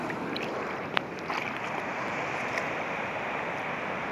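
Steady wash of shallow water, with light splashes from a puppy wading through it and one sharp click about a second in.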